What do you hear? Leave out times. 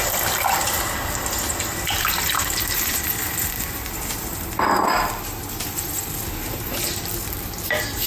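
Water poured from a glass bowl into a stainless-steel kadai of ghee-fried rice.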